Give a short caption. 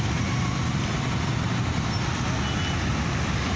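Heavy diesel construction machinery and road traffic rumbling steadily.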